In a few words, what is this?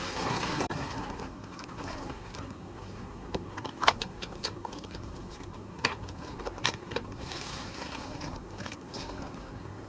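pouring water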